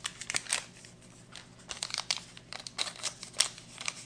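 Crinkling of a small plastic ration sachet as it is worked and torn open by hand: a run of irregular sharp crackles.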